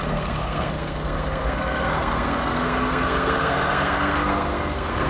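Mercedes-AMG GT's twin-turbo V8 accelerating, its engine note rising steadily in pitch for a few seconds over a low drone.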